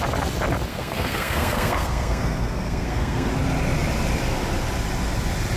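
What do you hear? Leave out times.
Heavy trucks driving past on a wet road.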